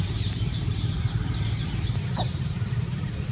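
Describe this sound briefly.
Steady low hum with faint bird chirps scattered over it.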